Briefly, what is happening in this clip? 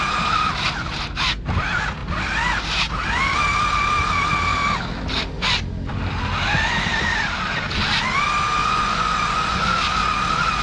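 Toy RC monster truck's small electric motor and gears whining at a steady pitch as it drives, the whine rising each time it pulls away and stopping briefly a few times, over a low rumble from the ride across grass and dirt.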